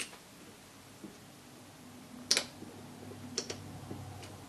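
A handful of small, sharp clicks and taps as a CR2032 coin-cell battery and the scope illumination knob's battery cap are handled and fitted by hand, irregularly spaced, the loudest a little past halfway.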